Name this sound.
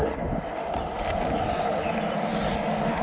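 skateboard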